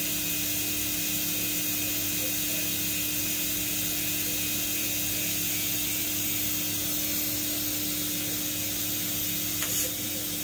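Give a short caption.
Roku-Roku Sanyo HC-658 high-speed vertical machining center running idle: a steady hum and whine with a high hiss and no change in pitch.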